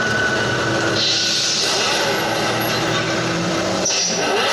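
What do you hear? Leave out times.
Sports-car engine accelerating hard on a film soundtrack played over a hall's loudspeakers, its pitch climbing and dropping back again several times as it shifts up through the gears, with tyre noise underneath.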